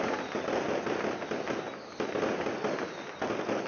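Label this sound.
fireworks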